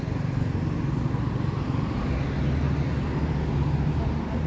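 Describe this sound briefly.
Road traffic on a street, with a steady low engine drone from passing vehicles.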